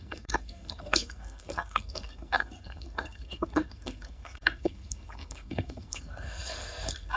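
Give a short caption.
Close-up eating sounds: chewing and wet mouth smacks on boneless chicken feet in sweet soy sauce, with many short clicks spread through.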